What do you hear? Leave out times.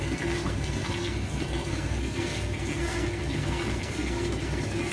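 1976 Hoover 620 top-loading washer agitating a load: water and clothes sloshing in the tub over a steady motor and drive hum with a faint regular pulse.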